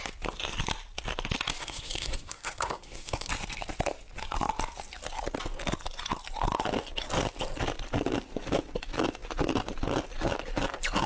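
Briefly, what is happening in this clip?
Chunks of freezer frost being bitten and chewed close to the microphone.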